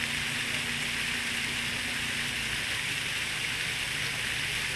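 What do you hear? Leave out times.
Large park fountain's jets splashing into its basin: a steady hiss of falling water.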